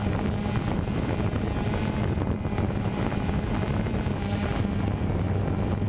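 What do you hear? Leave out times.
DJI Phantom 2 quadcopter hovering close by, its motors and propellers giving a steady hum over a wide rushing hiss.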